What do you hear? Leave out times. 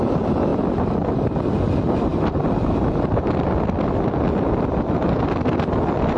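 Steady wind buffeting the microphone on a moving motorcycle.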